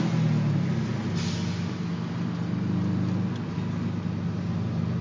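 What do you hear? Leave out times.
Car engine accelerating.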